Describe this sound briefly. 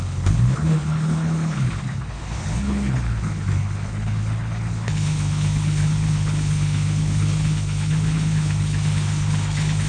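Nissan Skyline R33's turbocharged straight-six engine, revved in a series of short blips that rise and fall in pitch.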